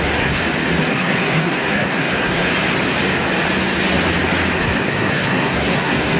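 Corn-snack production machinery running steadily: a low motor hum under a constant hiss as a stainless-steel drum tumbles puffed corn snacks and spills them out of its open end.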